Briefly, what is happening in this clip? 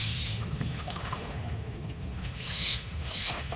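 Creek water sloshing and splashing in repeated short bursts, with water trickling and pouring off, as a bamboo fish trap is worked loose and lifted out of the shallow water.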